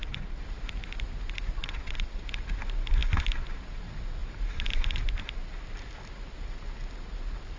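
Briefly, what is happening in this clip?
Water sloshing and lapping around a wading angler, heard as irregular clusters of short splashy clicks over a low rumble.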